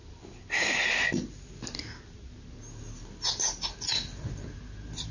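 Plastic glue bottle being squeezed over a bowl: a short hiss of air sputtering out about a second in, ending in one sharp click, then a few lighter clicks of the plastic bottle a little later.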